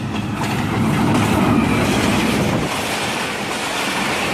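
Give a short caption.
Express passenger train passing at speed.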